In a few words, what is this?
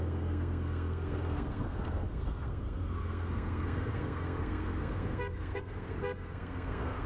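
motorcycle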